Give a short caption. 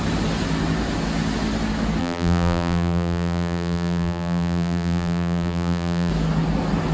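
A plastic film recycling line running: a steady, loud machine drone of electric motors and conveyors.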